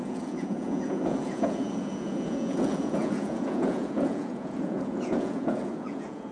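Helsinki Transtech Artic tram passing close by on street track, its steel wheels running on the rails with a loud, steady rolling noise. A few faint, brief wheel squeals sound through it, and the noise eases off in the last second or so as the tram moves away.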